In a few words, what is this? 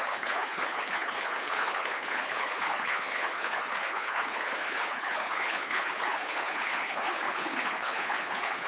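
applause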